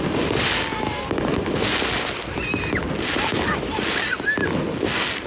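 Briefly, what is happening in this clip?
Aerial fireworks bursting overhead: a rapid, irregular series of sharp bangs over a steady crackling.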